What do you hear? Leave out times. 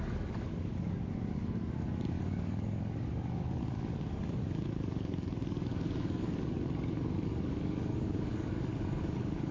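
Engine noise from a running motor vehicle, a steady heavy rumble whose pitch drifts up and down.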